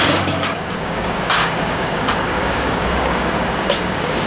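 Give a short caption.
Street-stall cooking noise: scattered knocks and clatter of cooking utensils over a steady low hum and hiss.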